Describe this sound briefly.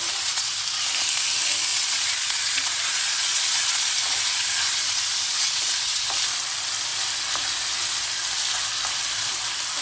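Diced chicken breast sizzling in hot olive oil in a nonstick pan, stirred with a wooden spoon that gives faint scrapes and taps against the pan.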